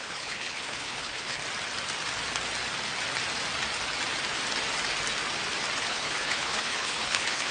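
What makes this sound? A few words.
rain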